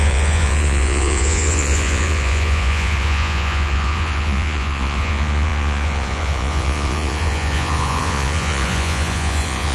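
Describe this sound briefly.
Toll-road traffic passing: the steady tyre and engine noise of cars and trucks on the motorway.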